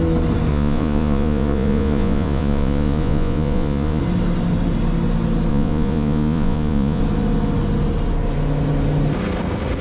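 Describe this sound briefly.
The worked V12 engine of a Jaguar XJS race car running at speed on track.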